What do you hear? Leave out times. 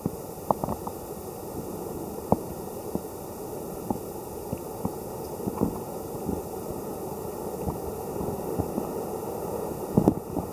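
Underwater sound picked up through a submerged camera in a shallow tide pool.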